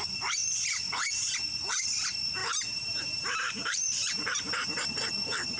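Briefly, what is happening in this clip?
Long-tailed macaques calling: a rapid series of short, high screeches and squeals with sliding pitch over a steady high-pitched drone.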